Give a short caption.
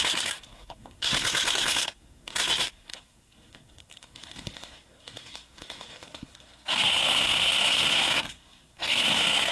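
Airsoft electric rifles firing on full auto in rapid rattling bursts.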